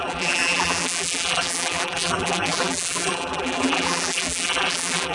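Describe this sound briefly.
Pneumatic wire mesh welding machine cycling as it welds ribbed wire into mesh.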